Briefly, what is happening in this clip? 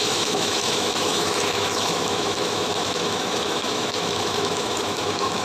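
Diced paneer, capsicum and carrot sizzling in ghee in a wok, a quiet, steady frying crackle with small pops.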